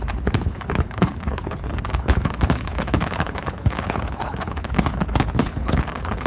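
Fireworks display: a continuous barrage of shell bursts and crackling, many sharp bangs a second with no break.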